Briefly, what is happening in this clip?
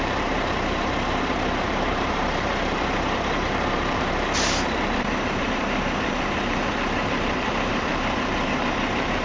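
Heavy diesel machinery running steadily as a crane holds a helicopter airframe slung over a truck's trailer, with three short sharp bursts.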